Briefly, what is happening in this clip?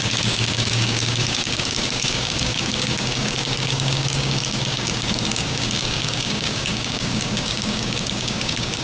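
N-scale model trains running along the track: a steady whirring hiss from the motors and wheels.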